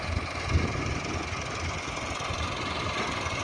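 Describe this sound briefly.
Massey Ferguson 385 tractor's diesel engine running steadily while it drags a suhaga plank leveller over ploughed soil.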